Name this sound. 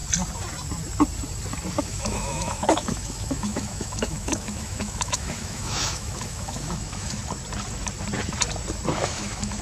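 monkey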